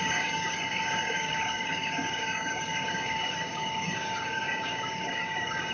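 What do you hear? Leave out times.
Steady hiss from the pot cooking on a gas stove, with a faint steady whine.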